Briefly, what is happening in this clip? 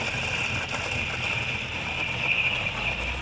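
Thin lake ice grinding and ringing as it shifts and rubs after a speedboat has broken a channel through it, a high-pitched jangling din.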